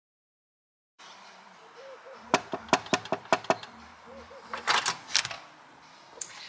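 Knuckles knocking on a door: a quick, even run of about six knocks, then a shorter run of knocks about two seconds later.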